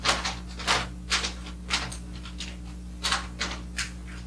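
Wrapping paper rustling and crinkling as it is folded and tucked around a box, in a string of short, irregular crackles that bunch together in the first two seconds and again near the end.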